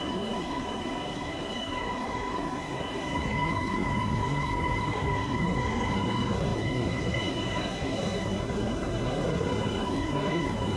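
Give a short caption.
UH-60 Black Hawk helicopter running.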